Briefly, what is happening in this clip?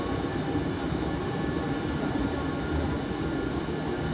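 Barcelona Metro Serie 4000 train running at speed through a tunnel, heard from inside the car: a steady rumble of wheels on rail with thin whining tones.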